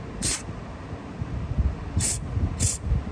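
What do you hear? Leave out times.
Aerosol carburetor cleaner sprayed through a red extension straw into the main-jet bowl bolt of a Briggs & Stratton lawnmower carburetor, in three short hissing bursts.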